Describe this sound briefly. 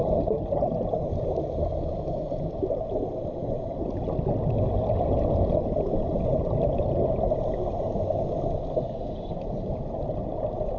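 Underwater sound heard through a waterproof camera housing: the muffled, continuous bubbling and gurgling of scuba divers exhaling through their regulators, with a dense rushing of water.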